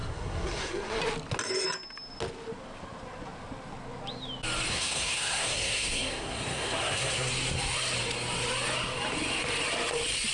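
BMX bikes on a concrete skatepark: tyres rolling on concrete, with a few sharp clicks and knocks about one and a half seconds in. From about four and a half seconds in, a loud, even rushing hiss of tyres carving a concrete bowl and wind on the microphone.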